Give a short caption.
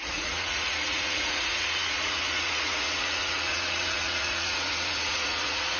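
Corded electric drill with a masonry bit boring holes into ceramic floor tile, running loud and steady in three long runs with short pauses between them, its whine falling away each time the trigger is let off.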